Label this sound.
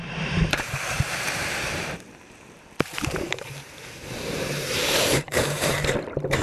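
water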